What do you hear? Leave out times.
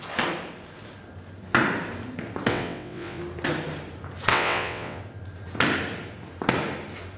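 Swinging punches met by outside forearm blocks, arm striking forearm guard, alternating left and right.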